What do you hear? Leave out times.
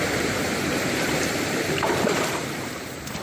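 Shallow stream flowing steadily, a constant rush of water.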